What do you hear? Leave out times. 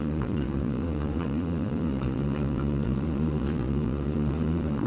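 JCB 3DX backhoe loader's diesel engine running steadily under load while the backhoe digs, with scattered knocks and clatter of stones and soil in the bucket.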